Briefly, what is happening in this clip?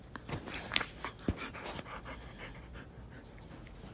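Husky play-fighting at close range: its breathing and mouthing noises mixed with scuffling, and a few sharp knocks.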